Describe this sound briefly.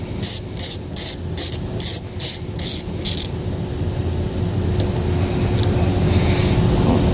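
Hand ratchet with a 10 mm socket clicking as it loosens the positive battery cable nut.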